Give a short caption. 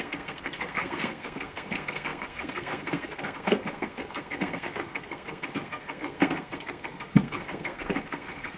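Litter of Curly Coated Retriever puppies eating from plastic feeding bowls.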